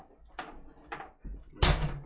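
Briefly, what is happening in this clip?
Knocks and bumps as people move about a small room.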